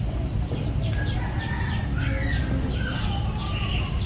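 A small bird chirping over and over, a quick run of short downward-sliding chirps about three a second that starts about a second in, over a steady low hum.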